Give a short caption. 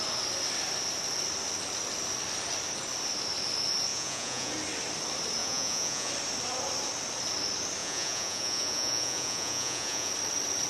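Sound installation of found objects driven by a loudspeaker and motors: a continuous high-pitched whine that wavers in pitch over a dense, scratchy rattling noise.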